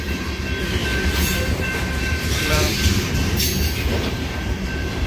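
Freight train boxcars rolling past close by: a steady rumble of wheels on rail, with a thin, steady high whine from the wheels. Sharp clacks come about every two seconds as the wheel sets pass.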